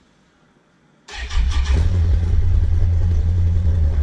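Can-Am Renegade XMR 1000R ATV's V-twin engine on its stock exhaust starting up: about a second in it fires with a quick stutter and settles into a loud, steady idle.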